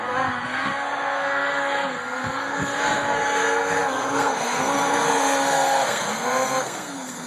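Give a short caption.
2011 Polaris Rush 800 snowmobile's two-stroke 800 twin engine held at high revs while skimming across open water, its pitch rising and dipping with throttle changes over the hiss of water spray.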